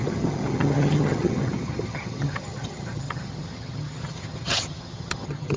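Electric Polaris utility vehicle rolling over a sandy dirt track with no engine sound, only tyre crunch and small rattles, fading gradually as it slows. A short burst of noise comes about five seconds in.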